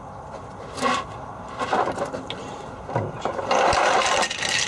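Rustling and rubbing of a wiring loom being handled, with a few light knocks from its plastic connectors. The handling is brief and patchy at first, with the longest, loudest rustling a little under four seconds in.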